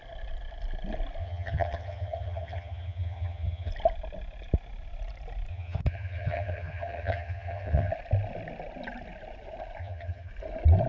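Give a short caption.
Muffled underwater sound from a waterproof camera held under the sea: a steady murky wash of moving water, broken by scattered clicks and a few low knocks.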